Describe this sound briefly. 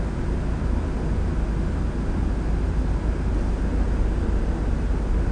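A steady low rumble of background noise, even throughout, with no distinct events.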